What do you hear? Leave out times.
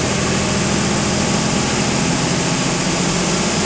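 A heavy lorry's V8 diesel engine running under load as it climbs a hill, heard from inside the cab.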